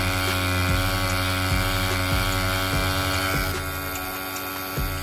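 Rhein EM145 wireless rotary tattoo pen running, a steady electric motor hum, turned down to its lowest recommended voltage of 6 volts for lining on silicone practice skin. A few faint ticks sound over the hum.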